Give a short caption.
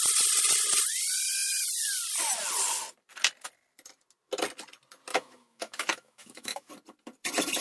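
Angle grinder grinding a steel part clamped in a vise, its pitch dipping under load.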